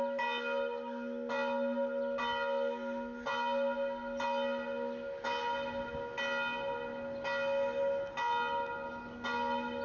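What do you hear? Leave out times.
A single church bell swinging and tolling steadily.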